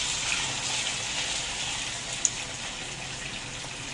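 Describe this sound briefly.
Battered chicken feet deep-frying in hot oil in a wok.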